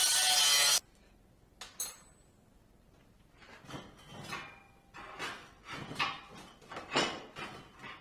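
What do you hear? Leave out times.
An electric power tool spins up and runs loudly against a steel pipe clamped in a vise.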